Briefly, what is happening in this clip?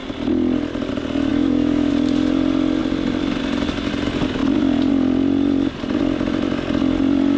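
Off-road motorcycle engine running at steady, high revs under way, with clattering from the bike over rough ground.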